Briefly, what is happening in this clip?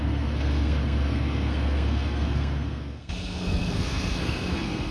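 Motorboat engine running with a steady low drone under rushing wind and water noise.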